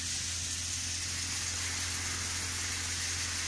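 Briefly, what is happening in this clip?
Tractor-powered grain thresher running steadily: a constant low engine hum under an even high hiss.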